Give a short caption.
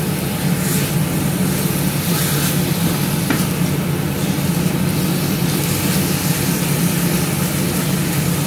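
Chicken pieces sizzling as they fry in hot oil in a wok, stirred and turned with a silicone spatula, over a steady low hum.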